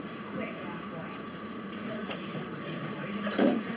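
A person climbing onto an exercise bike, with faint shuffling over a steady room hum and one sharp knock from the machine about three and a half seconds in.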